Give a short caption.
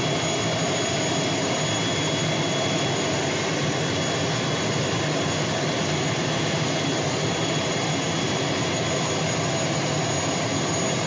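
Turboprop airliner engine running: a steady rush with a constant high turbine whine on top.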